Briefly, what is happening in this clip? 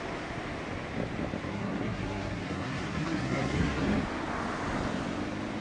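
Honda VTR250's V-twin engine running through a WR'S aftermarket silencer.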